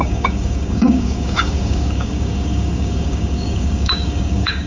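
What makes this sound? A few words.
ice in glass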